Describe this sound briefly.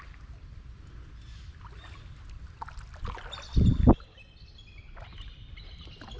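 Small birds chirping in short high calls over a steady low rumble.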